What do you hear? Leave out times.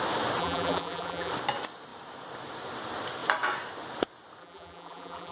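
Curry gravy simmering in a frying pan, a steady bubbling hiss, as fried chicken pieces are tipped in from a steel bowl and stirred with a wooden spatula. Several sharp clinks and knocks of the bowl and spatula against the pan are scattered through it.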